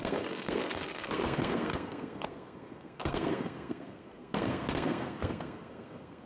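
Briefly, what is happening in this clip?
Fireworks display.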